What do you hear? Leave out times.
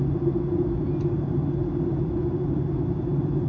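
Steady cabin roar of a Boeing 757-200 airliner in flight, heard from a window seat over the wing.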